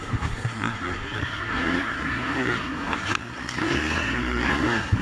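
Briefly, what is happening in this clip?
Motocross bike's engine revving up and falling off again and again while being ridden hard, with wind blasting the microphone and frequent low thumps and clatter as the bike hits bumps and ruts.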